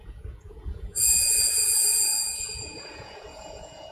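A bright, high ringing tone starts suddenly about a second in, holds steady for over a second, then fades out, over a faint low room rumble.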